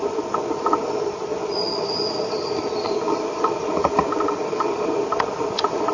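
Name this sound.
ambience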